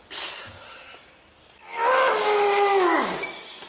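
A man's strained vocal groan of effort while curling a heavy loaded EZ bar on a preacher bench. It lasts about a second and a half from about two seconds in, and slides down in pitch as it ends. It is preceded by a short sharp breath just after the start.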